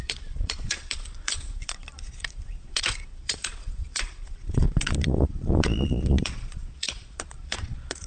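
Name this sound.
shell cracking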